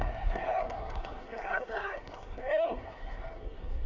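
Several voices of players and onlookers shouting and calling out, each shout rising and then falling in pitch, over a low rumble.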